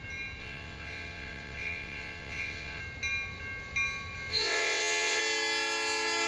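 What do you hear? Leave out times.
Diesel freight locomotive's horn sounding for a road crossing: a long blast, a short blast.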